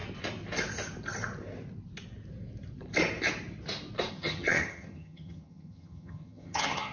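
Snails being sucked out of their shells by mouth: a run of short, noisy slurps in clusters, the loudest in the middle.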